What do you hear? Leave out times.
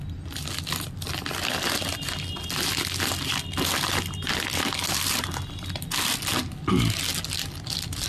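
Plastic courier mailer being torn open and handled, with the clear plastic bag around the shirt crinkling.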